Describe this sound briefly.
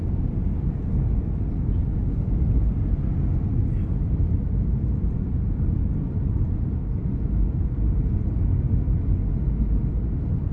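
Steady low rumble of a car driving at road speed, tyre and engine noise heard from inside the cabin.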